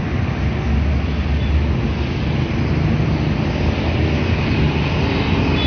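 Steady low rumble of a vehicle's engine running.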